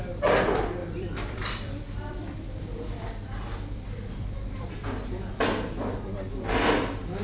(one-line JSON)
{"title": "Tallinn, Balti jaam, cafe", "date": "2011-04-19 14:10:00", "description": "coffe break during the tuned city workshop.", "latitude": "59.44", "longitude": "24.74", "altitude": "19", "timezone": "Europe/Tallinn"}